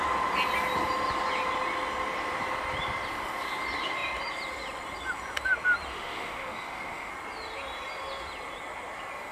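Train running on the line: rail noise with a steady whine that slowly fades. Birds chirp faintly throughout, with three sharp, loud chirps about halfway through.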